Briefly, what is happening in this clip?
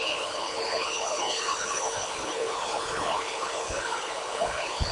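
Eibenstock KBM 50P magnetic core drill's brushed motor running steadily at speed, turning free without cutting: a constant whine over a hiss.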